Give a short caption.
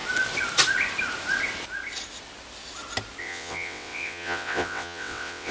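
Hoe blade chopping into hard-packed earth.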